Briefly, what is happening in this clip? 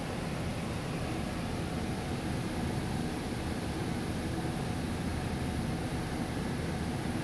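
Steady, unchanging whooshing machine noise.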